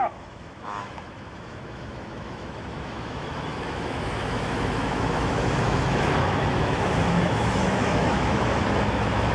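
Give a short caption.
Fire engines driving past one after another at low speed, their diesel truck engines running, with road traffic behind.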